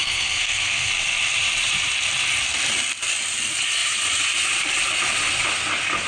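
Ivy gourd strips frying in oil with a little added water in a steel pan: a steady sizzle as they are stirred with a perforated steel spatula, with one knock of the spatula about two and a half seconds in. The sound cuts out for a moment near the end.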